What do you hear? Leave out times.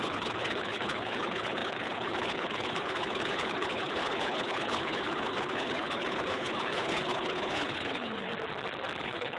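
Many motorcycle engines revving together in a loud, continuous din.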